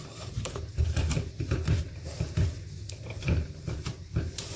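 Scrubbing a sink with a magic eraser sponge: irregular light taps and clicks, with low bumps of handling noise from the camera held at the same time.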